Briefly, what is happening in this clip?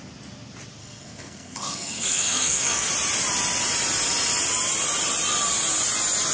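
Truck-mounted concrete pump running with a steady hum and a whining tone.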